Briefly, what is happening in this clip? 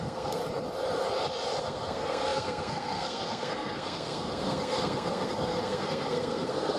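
Eurofighter Typhoon's twin Eurojet EJ200 afterburning turbofans: a continuous loud jet roar with a steady high whine.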